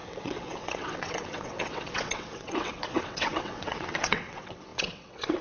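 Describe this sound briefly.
People biting into and chewing glazed roast chicken legs, with many short mouth clicks and smacks.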